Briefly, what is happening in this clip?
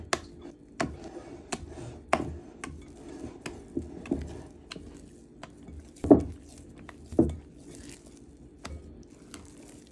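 Hands kneading wet sourdough bread dough in a bowl: sticky squishing with many sharp knocks and clicks as hands and dough hit the bowl.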